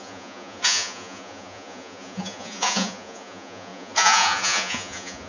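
Steel dishes and utensils clattering against a stainless steel sink as they are moved and lifted out, in separate bursts: one about half a second in, a few knocks around two and a half seconds in, and a longer scraping clatter about four seconds in.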